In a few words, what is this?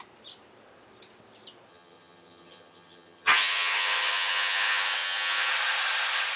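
angle grinder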